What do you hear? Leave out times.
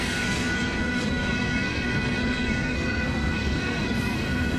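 Freight train cars rolling through a grade crossing: a steady rumble and rattle of wheels on rail, with a steady high-pitched ringing of several tones held over it.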